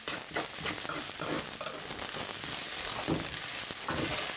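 Spoon stirring and scraping vegetable fried rice in a stainless steel saucepan, knocking against the pan a few times a second, over a steady sizzling hiss from the hot pan with the stove just turned off.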